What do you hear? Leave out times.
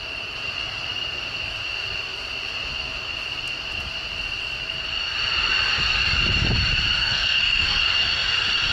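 F-16 fighter's jet engine taxiing, a steady high whine over a rushing hiss that grows louder as the jet comes closer.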